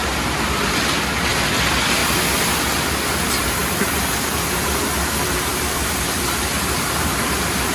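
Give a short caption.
Steady rushing of water spray and foam pouring over a car, with the spinning cloth wraparound brushes of a MacNeil tunnel car wash swishing and slapping against the bodywork.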